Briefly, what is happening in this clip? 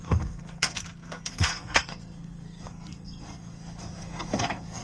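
Hand ratchet wrench clicking in quick runs of strokes while a front suspension bolt is undone.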